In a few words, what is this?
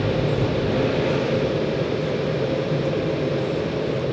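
vehicle noise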